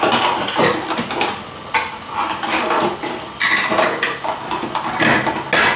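White plastic keyless lamp holder being handled against a ceiling outlet box, with the wires pushed up into the box: irregular scrapes, rustles and plastic clicks, two sharper knocks near the end.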